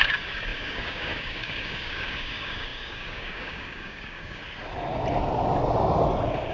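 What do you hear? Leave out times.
Floodwater running steadily over pavement into a metal storm-drain grate.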